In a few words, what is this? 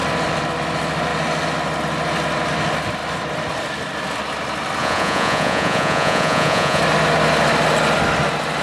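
tractor engine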